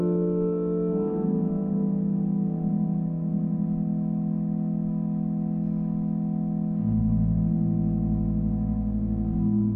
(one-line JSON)
{"title": "Höchst, Frankfurt, Germany - organ practice", "date": "2012-09-06 14:58:00", "description": "organ practice for concert on the following Sunday, after the opening of EAST meets WEST", "latitude": "50.10", "longitude": "8.54", "altitude": "107", "timezone": "Europe/Berlin"}